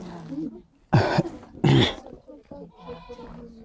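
A man coughing twice, two short harsh coughs about a second apart.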